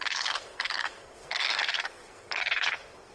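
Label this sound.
egret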